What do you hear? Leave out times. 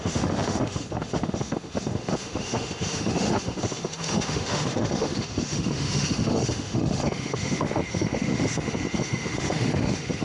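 Wind rushing over the phone's microphone, with tyre noise from an electric bike riding along a paved road.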